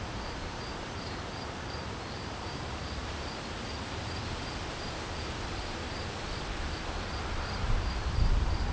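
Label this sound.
insects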